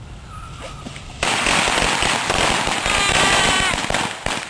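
A firework going off on the ground: about one and a half seconds in it bursts into a loud, dense crackling hiss of sparks, with a shrill whistle partway through, then sharp pops near the end.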